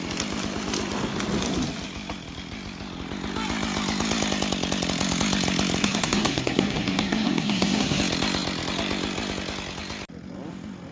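Gasoline chainsaw running and cutting, its engine pitch steady and its loudness swelling and easing as it works. The sound drops abruptly about ten seconds in, and the saw keeps running more quietly after that.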